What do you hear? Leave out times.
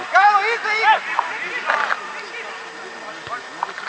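Men's voices shouting and calling out intermittently across an open football pitch during play, with short lulls between the calls.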